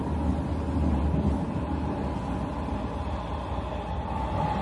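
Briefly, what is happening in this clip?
Metro train running, its steady noise heard from inside the passenger carriage.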